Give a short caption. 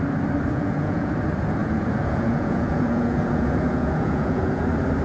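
Steady running noise heard from inside a Montreal Metro AZUR (MPM-10) rubber-tyred train car moving along the tunnel: a dense rumble with a low hum running through it.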